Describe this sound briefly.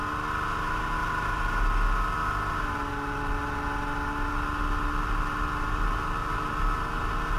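Snowmobile engine running at a steady riding speed, its pitch dipping and rising slightly a few times.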